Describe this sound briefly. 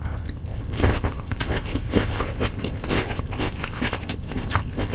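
Close-miked chewing with frequent crunches and sharp clicks, from two people eating chicken liver and gizzard adobo with cucumber and tomato salad, over a faint steady low hum.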